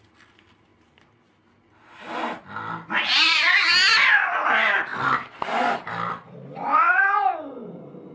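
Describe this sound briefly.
An angry domestic cat yowling.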